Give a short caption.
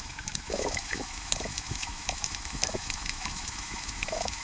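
Underwater ambience over a coral reef: a steady low hiss with many faint, scattered crackles and clicks.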